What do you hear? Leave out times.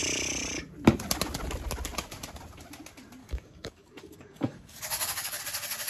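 Racing pigeons cooing, with two stretches of hissing noise, the later one with a fast flutter, and a few sharp clicks.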